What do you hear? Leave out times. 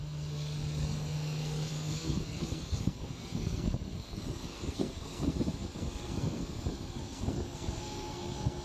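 Aircraft engines running, with a steady rush.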